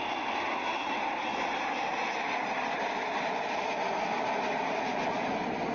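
Avro Vulcan bomber flying overhead, its four Olympus turbojets giving a loud, steady jet noise.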